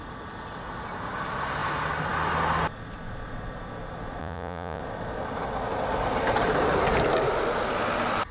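Vehicles passing at speed: tyre and engine noise of the Sunswift solar car and its two escort SUVs swelling as they approach. It cuts off suddenly about three seconds in, swells again, and cuts off suddenly once more near the end.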